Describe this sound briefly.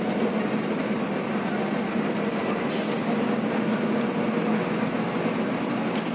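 Cabin noise inside a moving Scania coach: a steady engine and road drone with a low hum.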